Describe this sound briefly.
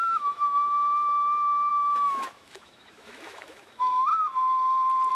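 A small flute blown in three long held notes at nearly the same pitch, each opening with a quick upward flick and separated by short pauses.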